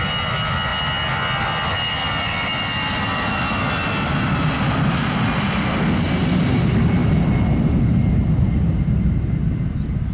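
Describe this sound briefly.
Jet engines of an easyJet Airbus A320-family airliner moving along the runway, growing louder as it comes closer and passes.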